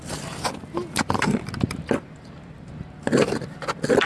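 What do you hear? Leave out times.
A string of knocks, clicks and rustles from things being handled and moved about inside a car.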